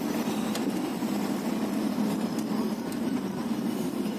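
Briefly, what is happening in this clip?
Steady engine and road noise heard from inside a moving car.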